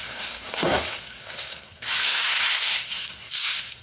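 A plastic packaging pouch being handled and crinkled. There is a sharp knock about a second in, then a loud crinkling rustle lasting about a second, and a shorter rustle near the end.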